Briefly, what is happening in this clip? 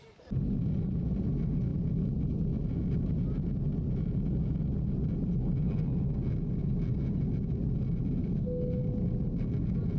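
Jet airliner cabin noise: a loud, steady rumble from the engines and airflow.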